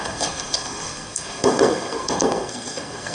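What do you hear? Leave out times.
Hand screwdriver driving a small screw through a hanging ring into the back of a picture frame: scattered faint clicks and short scrapes of the tip turning in the screw head.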